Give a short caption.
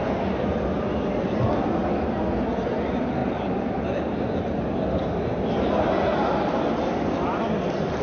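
Indistinct chatter of many voices echoing in a large indoor sports hall, with occasional light clicks of table tennis balls.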